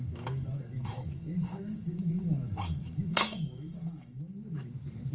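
Metal clicks and clinks from a Huztl MS660 clone's big-bore cylinder and piston as the crankshaft is turned by hand. The loudest is a ringing clink a little past halfway, typical of the piston knocking against the top of the cylinder because the cylinder will not seat on the crankcase.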